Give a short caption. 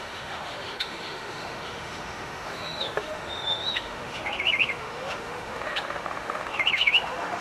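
Small songbirds chirping.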